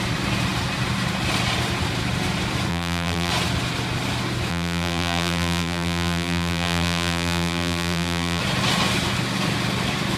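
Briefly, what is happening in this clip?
Engine running steadily at a constant speed, a low even hum.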